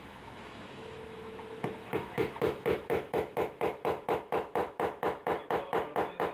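A hammer tapping a small nail into a white table part. The taps are fast and steady, about four or five a second, and start about two seconds in. Each one is sharp with a short ring.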